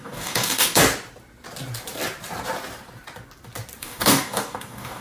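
A cardboard shipping box being handled and its flaps pulled open, with two loud, sharp clacks of cardboard, about a second in and a little after four seconds, and soft rustling of the box between them.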